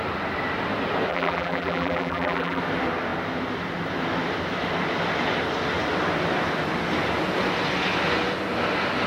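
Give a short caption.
Airbus A380's four Rolls-Royce Trent 900 turbofans on approach with the landing gear down.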